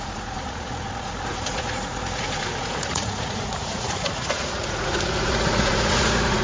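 Off-road 4x4's engine running at low speed as it approaches, getting louder near the end, with scattered sharp clicks and one louder crack about halfway through.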